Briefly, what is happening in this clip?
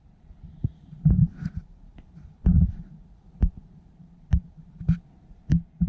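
Handling noise: scattered sharp clicks and short rustles at irregular intervals, over a faint steady hum.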